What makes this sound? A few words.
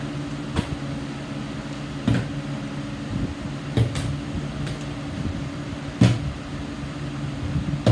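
water bottle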